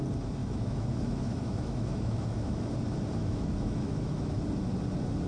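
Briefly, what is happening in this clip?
A Golf VII R's 2.0-litre turbocharged four-cylinder heard from inside the cabin while driving hard.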